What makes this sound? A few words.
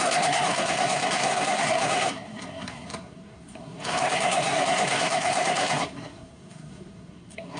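sewing machine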